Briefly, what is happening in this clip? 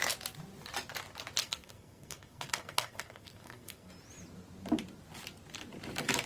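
Plastic felt-tip markers clicking and rattling against each other as they are picked through and sorted by hand, with rustling of sweatshirt fabric. The clicks come irregularly, in small clusters.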